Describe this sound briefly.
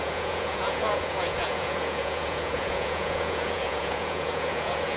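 Excavator diesel engine running steadily.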